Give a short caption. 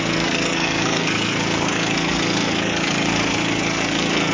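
Outrigger boat's engine running steadily at cruising speed, with water rushing and splashing along the hull.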